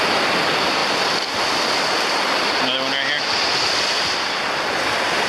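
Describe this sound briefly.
Gulf surf washing steadily onto the beach, with wind on the microphone.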